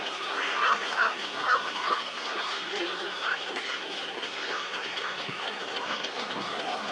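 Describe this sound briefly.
Dense chorus of many birds calling at a nesting colony of large waterbirds, continuous and overlapping.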